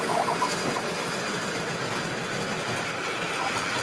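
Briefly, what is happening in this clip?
Tri-ang model train running on the layout's track: the locomotive's motor and the wheels on the rails make a steady whirring rattle. It swells louder several times as the train passes close by.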